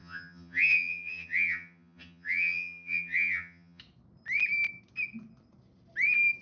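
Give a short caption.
Cockatiel calling over and over.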